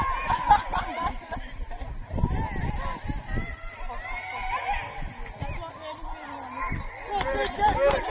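Distant shouted calls from players on a football pitch, short and rising and falling, overlapping one another, over a rough low rumble of wind on the microphone.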